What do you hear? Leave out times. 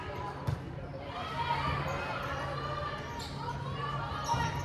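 Volleyball rally in a gym hall: the ball is struck several times with sharp hits that echo in the hall.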